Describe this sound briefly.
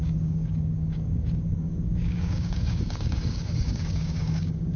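A baitcasting reel in use while fishing a topwater frog.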